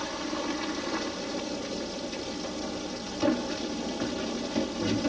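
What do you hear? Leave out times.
A large steel pot of pasta and its boiling water tipped out into the sink to strain the pasta: a steady rush and splash of pouring water.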